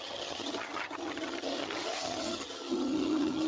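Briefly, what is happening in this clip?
KTM 250 SX-F four-stroke single-cylinder motocross engine under riding load, its pitch rising and falling as the throttle opens and closes, with heavy wind rushing over the camera microphone.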